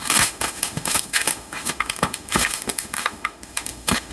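Clear plastic blister packaging crinkling and clicking in the hands as it is pried at to get it open, with irregular crackles and a sharper crack about half a second in.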